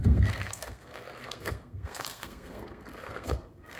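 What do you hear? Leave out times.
Hands working soft modeling clay, sequins and glitter into glossy slime in a glass dish: irregular sticky crackling, tearing and squishing sounds with scattered sharp clicks and a few soft thuds.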